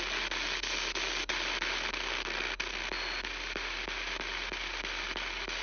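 Spirit box sweeping the AM radio band: loud, steady static broken by regular quick clicks, a few a second, as it steps from station to station.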